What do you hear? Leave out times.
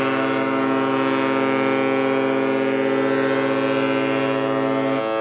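Steady rushing background noise.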